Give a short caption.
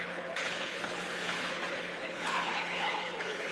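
Ice hockey rink during play: spectators shouting from the stands, with sharp clacks of sticks and puck and a noisy wash of skates on ice over a steady low hum.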